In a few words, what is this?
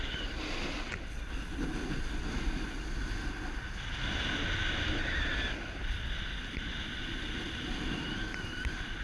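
skiing on snow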